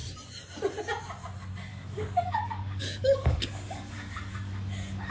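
Soft, short bursts of laughter over a steady low hum, with one sharp knock about three and a half seconds in.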